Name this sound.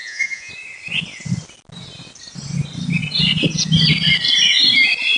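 bird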